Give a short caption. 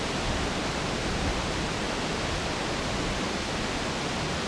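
Steady rush of water from a waterfall.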